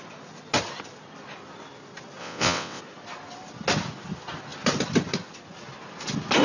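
Blows landing on a hanging punching bag: a series of single thuds, some in quick pairs, the loudest near the end.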